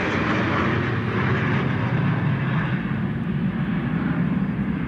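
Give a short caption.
Jet engine noise from six twin-engine Sukhoi fighter jets flying over in close formation, loud and continuous.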